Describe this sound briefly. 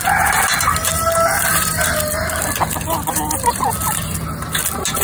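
A flock of chickens clucking and calling while feeding, with a rooster crowing, over a constant patter of sharp clicks as their beaks peck crawfish shells against a stainless steel pan.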